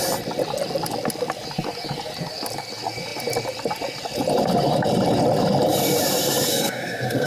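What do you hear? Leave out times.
Scuba diver breathing through a regulator underwater: a short hiss on each inhale.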